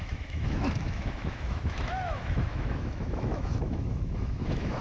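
Wind buffeting a helmet-mounted camera's microphone over the rumble of mountain-bike tyres rolling fast down a dirt trail, with a few knocks from the bike over rough ground.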